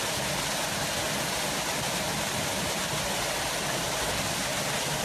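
Steady rushing of water pouring over rocks into an outdoor hot-spring pool.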